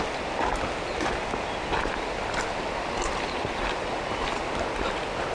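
Footsteps of hikers walking on a dirt forest trail, a soft regular tread at about two steps a second.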